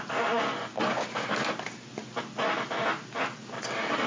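A few light clicks and faint rustles of a mobile phone being picked up and handled.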